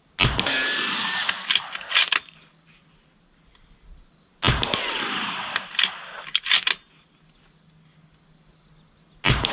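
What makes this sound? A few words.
rifle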